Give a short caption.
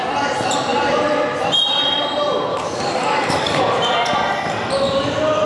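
Several voices talking and calling out, echoing in a large gymnasium, with a basketball bouncing on the hardwood court.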